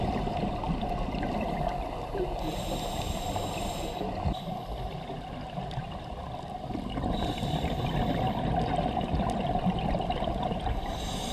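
Scuba breathing heard underwater through a regulator: three hissing inhalations about four seconds apart, with bubbling, gurgling exhalations and a steady water rush between them.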